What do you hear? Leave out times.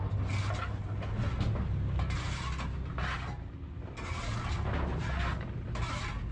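Metal shovels scooping and turning a heap of copra, coconut meat in its hard half-shells, with repeated, irregular scrapes and clatters of the pieces tumbling against each other and the blades.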